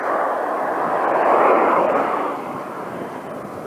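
A car passing close by the rider, its noise swelling to a peak about one and a half seconds in and then fading.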